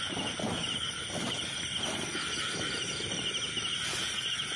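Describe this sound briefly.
Night insects calling steadily: a continuous high, fast-pulsing trill. Beneath it are irregular footsteps and rustling through grass and weeds on an earth path.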